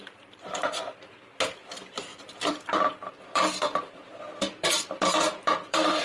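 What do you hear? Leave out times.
Metal spoon scraping and clinking against a stainless steel pot as marinated chicken pieces go in from a steel bowl and are stirred into a thick masala paste.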